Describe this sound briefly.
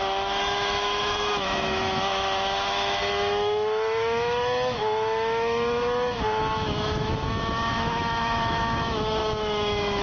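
Inline-four sportbike engine at high revs on track, heard from onboard over heavy wind rush. Its pitch climbs and falls as the rider works the throttle through corners.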